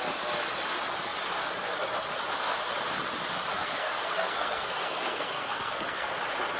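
A moving houseboat: a steady wash of water along the hull, with the boat's engine running low underneath.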